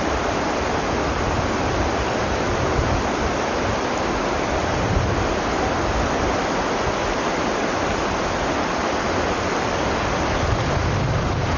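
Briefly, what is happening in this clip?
Whitewater rapids rushing steadily: a loud, even rush of fast-moving river water.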